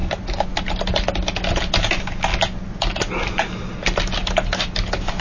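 Computer keyboard being typed on: quick, irregular keystrokes, faint.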